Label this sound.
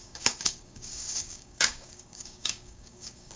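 playing cards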